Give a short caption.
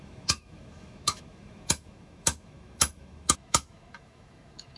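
Hand hammer striking a steel spade blade on an anvil block.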